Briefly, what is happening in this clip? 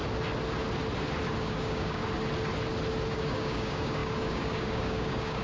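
New Holland CR9060 combine harvester running steadily while harvesting corn.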